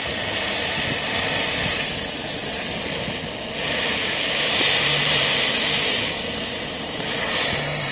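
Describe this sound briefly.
Handheld butane torch flame hissing steadily under the glass bulb of a siphon coffee maker, heating the water so that it rises into the upper chamber.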